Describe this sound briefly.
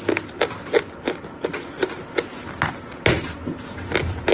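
Dry chalk bitten and chewed close to the microphone: irregular sharp crunches, some single loud cracks and stretches of quick, dense crunching.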